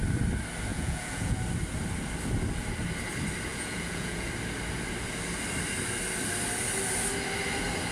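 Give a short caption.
E231 series electric commuter train pulling out of a station and accelerating past. Its traction motor whine climbs steadily in pitch over a continuous rumble of wheels on rail.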